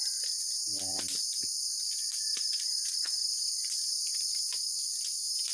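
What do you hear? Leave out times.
A steady high-pitched chorus of crickets runs throughout, with scattered sharp crackles from a coconut-shell fire.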